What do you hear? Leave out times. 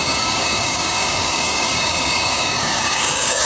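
Gutted hair dryer's fan, its 12 V DC motor run from an 18 V laptop power supply, running steadily and blowing air through a foil-wrapped duct into the base of a charcoal chimney starter to light the coals.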